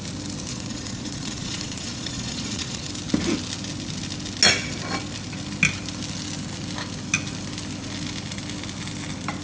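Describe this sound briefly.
Bread and beef rib frying in a pan with a low, steady sizzle.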